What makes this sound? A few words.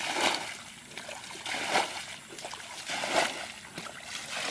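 water splashing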